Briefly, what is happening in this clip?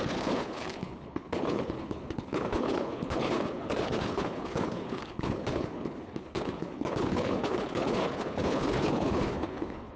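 Aerial fireworks display: a rapid, irregular string of shell bursts and bangs with crackle.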